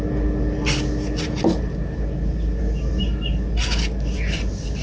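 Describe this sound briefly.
Serrated knife blade cutting and scraping through the thick peel of a citrus fruit, in short strokes.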